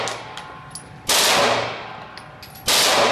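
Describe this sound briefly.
Glock 18 select-fire 9mm pistol in a carbine conversion kit firing four short fully automatic bursts, each blast echoing briefly before the next. Faint metallic tinkling of spent casings between the bursts.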